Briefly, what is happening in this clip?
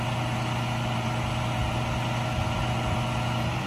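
Truck engine running steadily to drive the digger derrick's hydraulics, with a whine from the hydraulic system as the boom is raised.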